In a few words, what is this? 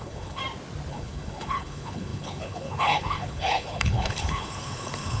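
poultry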